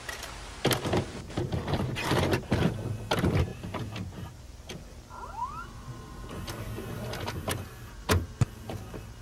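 Videocassette recorder mechanism: a run of clunks and rattles as the tape loads, a short rising chirp partway through, then two sharp clicks in quick succession as it goes into play.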